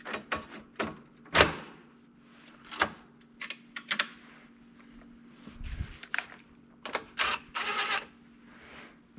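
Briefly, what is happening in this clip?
Scattered knocks, clicks and clatter of metal parts being handled on a steel workbench as an aluminium rail and steel gear rack are positioned.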